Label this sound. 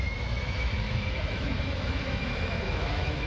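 jet engine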